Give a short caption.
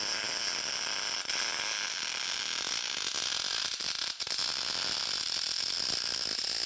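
Electric arc welding on steel angle iron: a steady crackling sizzle as a weld bead is run to fill a corner joint of the frame.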